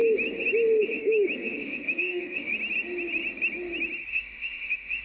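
Forest ambience with crickets chirping steadily in a fast high pulse. Over it, a bird hoots in a run of short low notes, which drop slightly in pitch after about two seconds and stop about four seconds in.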